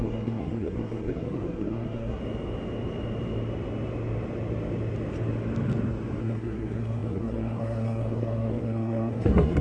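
Alstom R160A subway train running through a tunnel, heard from inside the car: a steady rumble of wheels on rail with a low hum. About nine and a half seconds in, a brief loud burst of clattering.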